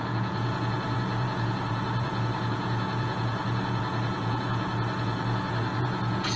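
Manual lathe running with a steady hum. About six seconds in, the carbide-insert tool, fed by hand on the compound set at 45 degrees, engages the inside of the bore to cut a chamfer, and a rapid pulsing cutting noise begins.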